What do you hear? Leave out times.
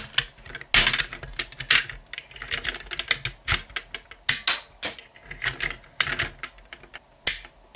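Hard plastic parts of a Paw Patrol Marshall Transforming City Fire Truck toy being handled, giving irregular clicks and snaps as the ladder is raised and extended and the pieces are moved.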